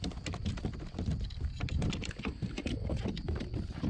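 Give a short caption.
Water splashing against a kayak hull as a hooked speckled trout thrashes at the surface beside the boat.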